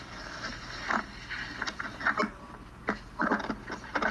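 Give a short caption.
Clothing and gear scraping, rustling and knocking against rock as a person crawls through a tight cave squeeze: irregular scrapes with sharp clinks and taps.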